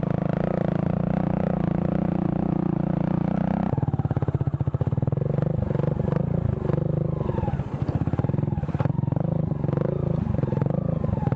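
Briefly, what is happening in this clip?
Motorcycle engine running steadily as the bike rides a bumpy dirt trail.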